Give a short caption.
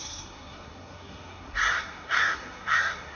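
Bird calls over a steady low hum: a few faint chirps early on.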